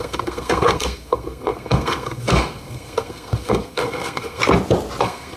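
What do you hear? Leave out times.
Hands handling a plastic aquarium light fixture and its wiring: irregular clicks, taps and rubbing as the wires and parts are pushed back into the housing.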